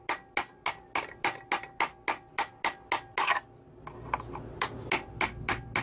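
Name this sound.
hammer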